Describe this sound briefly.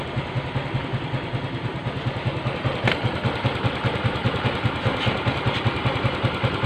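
Yamaha Mio Soul GT (Mio M3 125) single-cylinder engine idling steadily with an even throb, now that the engine oil temperature sensor connection is repaired and fault code 28 has cleared.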